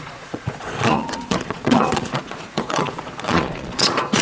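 Irregular plastic clicks, knocks and rattles from a roof-rack storage bin being opened and things being moved around inside it.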